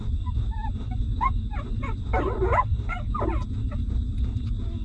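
Newborn puppies whimpering and squeaking while nursing at their mother: a string of short, high squeaks that slide up and down, loudest in a cluster about halfway through, over a steady low rumble.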